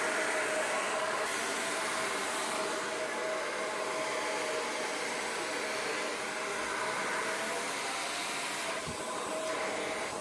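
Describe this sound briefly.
Hand-held hair dryer running steadily: a loud, even blowing noise with a constant whine.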